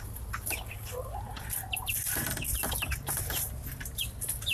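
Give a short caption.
Two-week-old Red Ranger broiler chicks peeping: scattered short, high, falling peeps, with light clicks and rustles among them.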